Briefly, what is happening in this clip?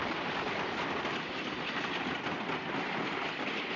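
Wooden roller coaster train running along the track: a steady rattling rumble of the cars on the rails.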